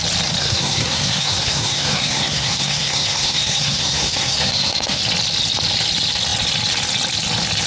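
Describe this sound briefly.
Whole garlic cloves sizzling steadily in oil in a steel wok over a wood fire.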